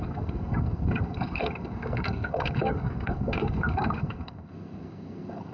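River water splashing and lapping close to a microphone riding at the waterline, irregular crackly splashes over a low wind rumble while kayaking. About four and a half seconds in it drops suddenly to a quieter steady hiss.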